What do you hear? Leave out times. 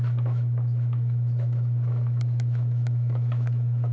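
Scattered light clicks and knocks of the metal fan clutch being worked by hand onto the water pump pulley, over a steady low hum.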